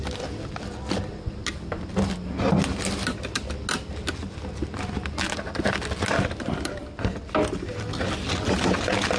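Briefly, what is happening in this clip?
Foil pouch and layered electrode sheets of a lithium battery cell crinkling and tearing as they are pulled apart and handled with pliers, with irregular sharp clicks.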